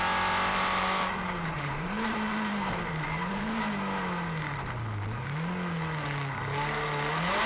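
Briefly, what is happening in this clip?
Simca 1000 rally car's rear-mounted four-cylinder engine at full effort, heard from inside the cabin.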